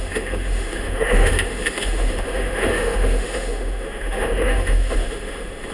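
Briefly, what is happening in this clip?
Strong wind buffeting the microphone while water splashes and slaps against a small boat's hull as it runs through choppy, wind-driven chop.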